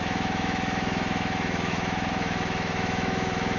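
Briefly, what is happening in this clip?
Small single-cylinder replacement engine on a repowered Case 444 garden tractor, running steadily under load as the tractor is driven along.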